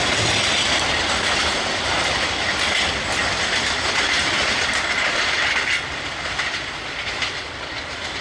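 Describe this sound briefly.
Metre-gauge passenger train running past at speed, its coach wheels clattering over the rail joints.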